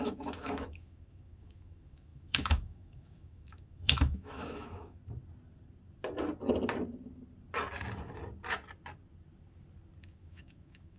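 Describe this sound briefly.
Stiff, clear green slime being squeezed and stretched by hand, giving quiet, scattered small clicks and pops.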